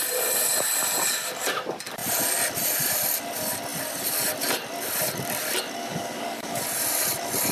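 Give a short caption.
Turning chisel cutting a spinning wood blank on a wood lathe: a continuous rough scraping rasp as the tool shaves the wood, broken by many short ticks as the cut catches. Underneath runs the lathe's steady hum.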